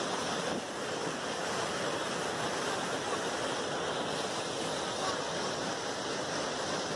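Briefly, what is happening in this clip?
Muddy floodwater rushing over rapids in a steady, loud rush, with wind buffeting the microphone.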